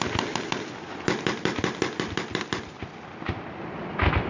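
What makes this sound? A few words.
gunfire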